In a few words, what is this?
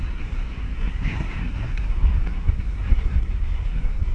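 wind noise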